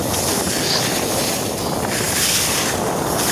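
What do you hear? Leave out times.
Wind rushing over a handheld phone's microphone during a downhill ski run.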